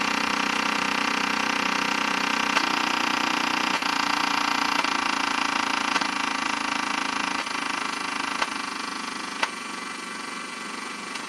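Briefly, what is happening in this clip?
A pair of old 4GD-35-62 woofers driven with a low test tone, their cones moving hard and giving a steady buzzing hum.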